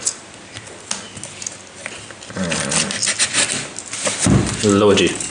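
Small knife slitting the packing tape on a cardboard shipping box: a few faint sharp clicks and scratches of the blade on tape and cardboard. In the second half a person's voice is heard briefly, the loudest sound.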